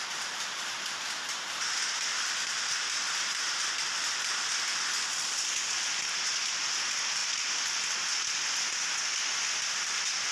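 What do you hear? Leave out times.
Powerloom running.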